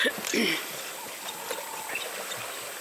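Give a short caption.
African elephants wading and splashing in a waterhole.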